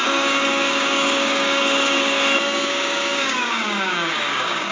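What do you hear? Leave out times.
Electric mixer grinder with a small steel jar running at full speed, grinding dry roasted whole spices to a fine powder: a steady motor whine.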